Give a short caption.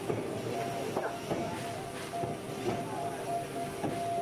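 Steam locomotive 555.3008 hissing steadily as it stands under steam, with faint steady tones and occasional light clicks.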